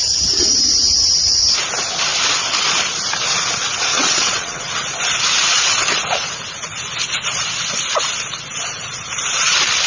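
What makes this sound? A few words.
rooster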